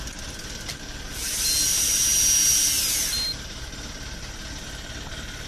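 Electric deep-drop fishing reel's motor whining for about two seconds, a thin high whine that falls in pitch as it stops, over a steady low rumble.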